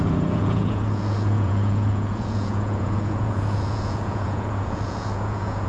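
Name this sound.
trolling motor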